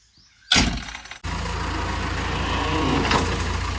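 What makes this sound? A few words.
backhoe loader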